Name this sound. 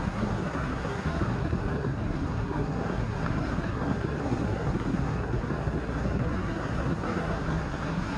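drone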